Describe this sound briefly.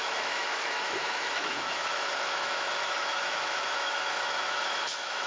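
Automatic multi-spindle metal-cutting machines running under power, with a steady whine and hum.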